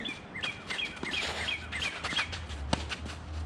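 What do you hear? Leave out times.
Tennis ball being struck on an outdoor hard court.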